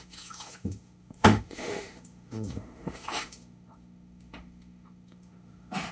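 Water splashing and dripping as a fish net is dipped into an aquarium and lifted out over a plastic tub while goldfish are transferred. There are a few separate splashes in the first half, then only faint dripping over a low steady hum.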